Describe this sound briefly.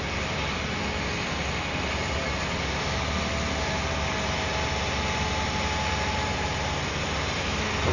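Hyundai excavator's diesel engine running steadily.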